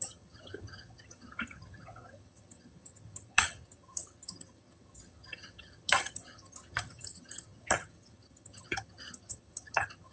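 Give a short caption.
Chopsticks clicking and scraping against an electric hot pot while stirring noodles in broth, with soft wet squishes.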